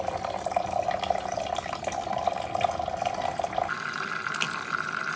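Water running steadily, its pitch jumping higher about three and a half seconds in, with a few faint clicks.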